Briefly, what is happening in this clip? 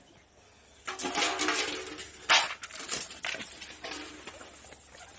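Dry kibble rattling onto stainless steel feeding dishes, with sharp clinks of the metal dishes and a scatter of smaller clicks as puppies eat.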